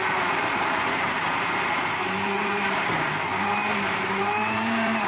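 Countertop electric blender running steadily, grinding a wet spice paste of chillies and lemongrass into a smooth paste; the motor's pitch wavers slightly as the load shifts, and it cuts off at the very end.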